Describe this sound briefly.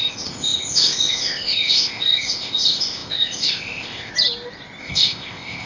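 Small garden songbirds singing and calling.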